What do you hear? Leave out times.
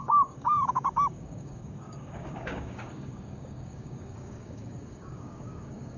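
Zebra doves (perkutut) cooing in short bursts of rapid, rolling notes.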